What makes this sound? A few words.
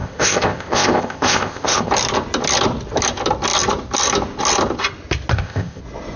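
ratchet wrench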